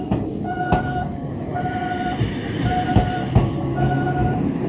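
Level-crossing alarm bell ringing on and off about once a second while an Enoshima Electric Railway (Enoden) train passes over the crossing. The train rumbles, and its wheels knock sharply in pairs over the rail joints.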